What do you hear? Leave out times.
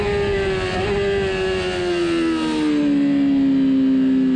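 Yamaha R6's inline-four engine at high revs, heard onboard over wind rush.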